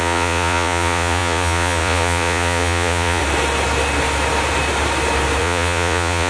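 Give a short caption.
A compact tractor's engine and its front-mounted bug-vacuum fan running together without a break: a loud, steady drone with a faint constant whine on top.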